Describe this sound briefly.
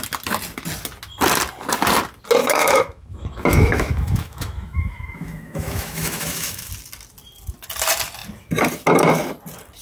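Foil potato-chip bags crinkling and rustling as they are handled and opened.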